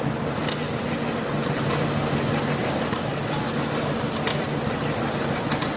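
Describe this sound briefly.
Small farm tractor's engine idling steadily, hitched to a pulling sled.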